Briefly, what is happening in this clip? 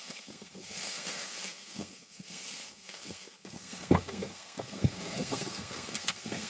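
Rustling of fabric being handled: a puffy down jacket and a padded cushion or bedding being lifted and moved, with a few light knocks.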